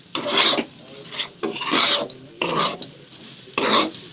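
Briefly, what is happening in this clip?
Flat metal spatula scraping and stirring dry, oil-roasted barnyard millet (varai) with potato pieces in a steel kadhai.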